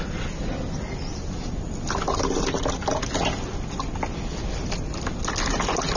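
Hands squeezing soaked coco peat in a metal bowl: faint wet squelching and water dripping back into the bowl, in two spells of activity about one and a half and five and a half seconds in.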